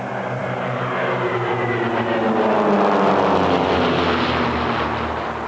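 Propeller-driven SIAI-Marchetti SF.260's six-cylinder Lycoming piston engine as the aircraft passes by. The engine grows louder to a peak about three seconds in, then drops in pitch and fades as it moves away.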